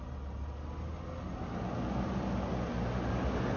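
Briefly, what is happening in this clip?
Front-loading garbage truck with a Curotto-Can automated arm: diesel engine running with repeated metallic clanks and bangs as carts are grabbed, shaken out and set back.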